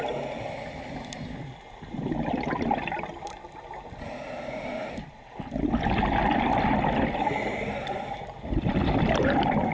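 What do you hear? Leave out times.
Scuba diver's regulator breathing underwater.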